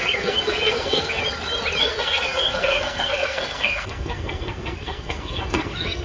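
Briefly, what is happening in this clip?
Chickens clucking and calling.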